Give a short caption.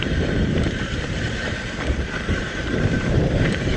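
Mountain bike riding fast down a rough dirt singletrack.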